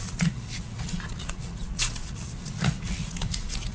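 Trading cards being handled and set down on a stack on a desk mat: scattered light clicks and taps, the sharpest about half a second in and near three seconds, over a steady low hum.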